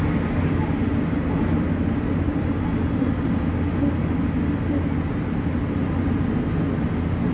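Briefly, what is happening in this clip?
JR Kyushu 813 series electric multiple unit running along the line, heard from inside the train: a steady low running hum with several steady tones, broken by a handful of sharp clicks.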